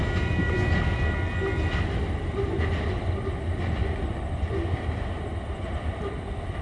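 Loaded coal hopper wagons rolling away along the track, a steady low rumble of wheels on rail that fades as the train recedes. A thin high whine sounds at first and stops about two seconds in.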